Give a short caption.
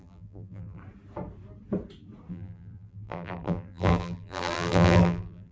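Clicks and knocks of a cabinet door and its hinge hardware being fitted and adjusted on a wall cabinet.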